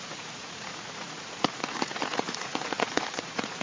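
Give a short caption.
Heavy rain falling steadily.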